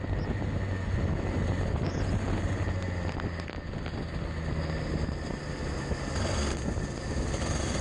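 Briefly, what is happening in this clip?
Racing kart engine heard onboard at speed, its pitch changing with the throttle through the corners, over wind and spray noise on the camera microphone.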